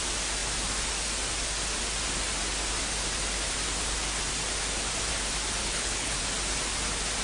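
Steady hiss of recording noise with a low hum beneath it, unchanging throughout.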